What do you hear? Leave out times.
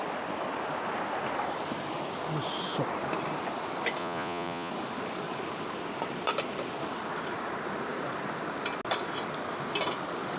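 Shallow mountain river running over rocks, a steady rushing, with a few light clicks and clinks as a metal mess tin on a camp stove is handled.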